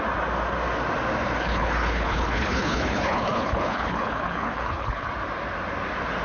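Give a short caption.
Road traffic: cars drive past one after another, their tyre and engine noise swelling and fading as each goes by.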